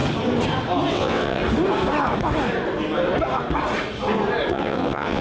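Several voices talking over each other in a gym, with sharp smacks of gloved strikes landing every second or so.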